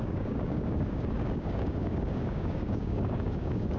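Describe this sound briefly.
Steady low rumble of a car driving: road and wind noise, with wind buffeting the camera's microphone.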